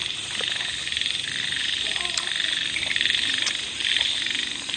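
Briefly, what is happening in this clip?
Dense chorus of many frogs calling steadily.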